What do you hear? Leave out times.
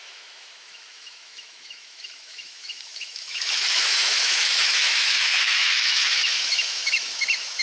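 Small waves washing onto a pebble beach, several swells one after another.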